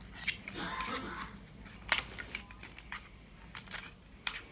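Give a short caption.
Scissors cutting through toy packaging: a long run of irregular snips, with crinkling and tearing of the packaging, slow going.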